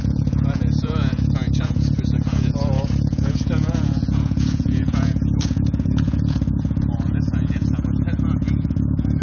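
Mazda RX-7's twin-rotor rotary engine running at a steady idle through its twin-tip exhaust, loud and low with a rapid, even pulse.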